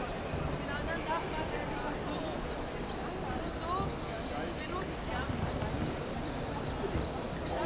ambience of the galleria, tourists, a chirping bird i couldn locate, could be coming from a speaker
Milan, Italy